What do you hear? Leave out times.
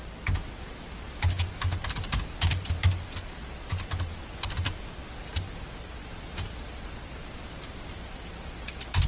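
Computer keyboard typing in irregular bursts of keystrokes.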